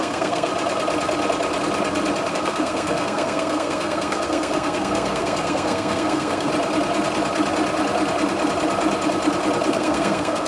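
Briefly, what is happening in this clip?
CNY E960 computerised sewing and embroidery machine stitching an automatic buttonhole on its own, with a steady running hum.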